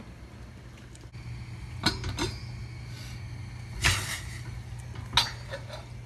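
A few short knocks and clinks from a stainless-steel saucepan and its lid: a pair about two seconds in, another about four seconds in and one more a little after five seconds, over a steady low hum.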